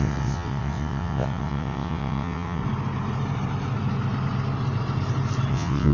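Wheel loader's diesel engine running steadily as it drives over a silage clamp, compacting the forage. There is a brief knock near the end.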